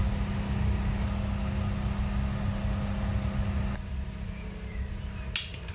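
Chips frying in a deep fat fryer with the oil at about 150 °C: a steady sizzle and bubbling with a low hum under it. The sizzle and hum drop away about three and a half seconds in, and a single click comes near the end.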